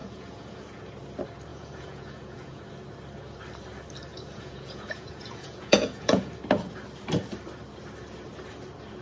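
Close-up eating sounds of a person chewing fried chicken and rice. About six seconds in, a quick run of four or five loud, sharp wet clicks and smacks.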